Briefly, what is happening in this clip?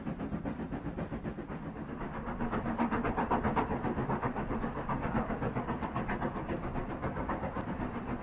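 Steam locomotive working a passenger train across a long railway bridge.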